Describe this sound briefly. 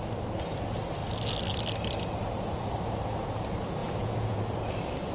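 Fishing reel buzzing in two short bursts.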